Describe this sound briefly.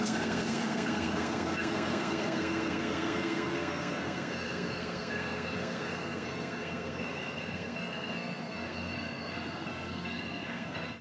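SunRail commuter train noise.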